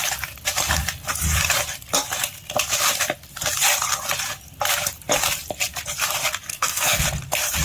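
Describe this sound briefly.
A hand squishing and kneading raw chicken pieces in spice powder in a steel bowl, mixing the marinade: irregular wet squelches and slaps.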